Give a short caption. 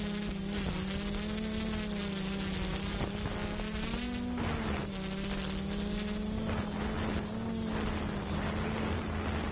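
Steady hum of the motor and propeller of the small aircraft carrying the camera, over a constant rushing noise. Its pitch dips briefly and recovers several times.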